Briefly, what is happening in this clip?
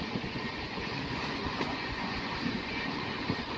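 Passenger train running at speed, heard from aboard a coach: a steady rumble with the clickety-clack of wheels over rail joints.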